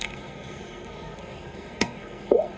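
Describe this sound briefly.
A pause in talk: a few faint mouth clicks and one short rising murmur, over a steady low room hum.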